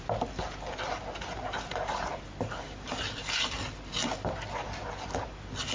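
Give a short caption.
Wooden spoon stirring thick banana bread batter in a ceramic bowl: irregular scrapes and knocks of the spoon against the bowl.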